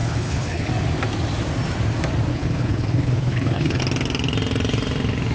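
Steady low rumble of a running vehicle engine, with a higher engine note swelling and fading about two and a half to four and a half seconds in and a few faint clicks.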